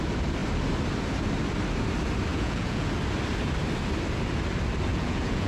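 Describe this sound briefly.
Steady rush of river water pouring over the low weirs of a concrete channel, with wind rumbling on the microphone.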